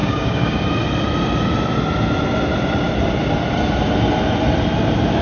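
Yokohama Line electric train at a station: a steady low rumble with several whining tones above it that drift slowly up and down in pitch.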